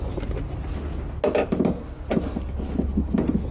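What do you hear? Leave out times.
Scattered clicks and knocks of hands working on the outside door handle and its linkage inside a Nissan Micra K11's rear door shell.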